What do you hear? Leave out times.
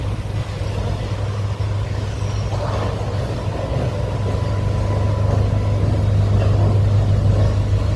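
Diesel train approaching: a steady low engine hum that grows steadily louder as it draws near.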